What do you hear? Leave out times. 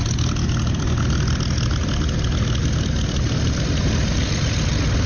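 Propeller engines of World War II fighters (a P-47 Thunderbolt, a P-40 Kittyhawk and an F4U-7 Corsair) running at low power as they taxi past one after another, a steady loud rumble.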